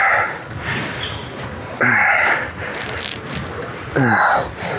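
A man exhaling forcefully with a short, falling grunt as he strains through reps, three times about two seconds apart.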